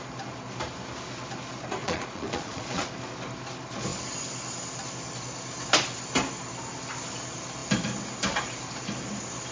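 Steam hissing steadily from a covered stainless steel steamer pot on the stove, the hiss setting in about four seconds in, with a few sharp knocks, the loudest about six seconds in.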